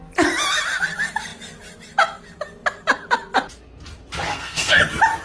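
A person laughing: a loud burst about half a second in, then a run of short ha-ha pulses, about three a second. A second round of laughing bursts comes near the end.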